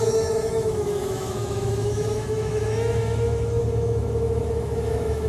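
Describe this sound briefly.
Hovership MHQ 3D-printed quadcopter in flight: a steady whine from its electric motors and propellers, the pitch wavering slightly as the throttle changes.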